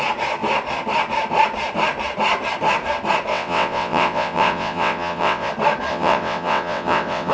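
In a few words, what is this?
hand saw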